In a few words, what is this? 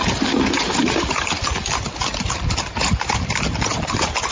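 horse hooves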